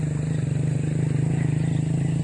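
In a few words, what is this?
motor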